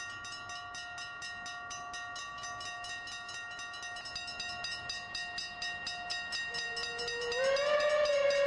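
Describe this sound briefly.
Level-crossing bell ringing steadily with a fast pulse as a train hauled by class 23 steam locomotives approaches.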